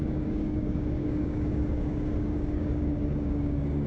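KTM RC 200's single-cylinder engine running at road speed, its note drifting slowly lower in pitch as the throttle eases, with wind rushing over the microphone.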